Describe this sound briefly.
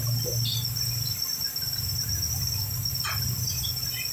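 Crickets trilling steadily under a low hum.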